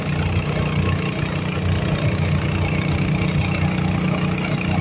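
Garden pulling tractor's engine running steadily under load as it drags a weight-transfer sled down the dirt track.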